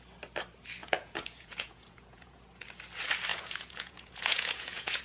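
Clear plastic zip-top bag crinkling as it is handled, with scattered sharp ticks at first and denser crinkling in the second half.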